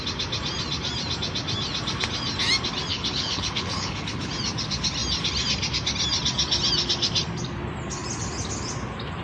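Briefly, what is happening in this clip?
Bird-lure recording played from a speaker.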